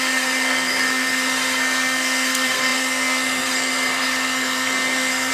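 Heat gun running on high, a steady whir with a constant hum underneath.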